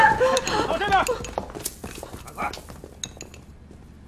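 Porcelain spoon and bowl clinking lightly, a scatter of small chinks and taps as someone eats, after voices in the first second.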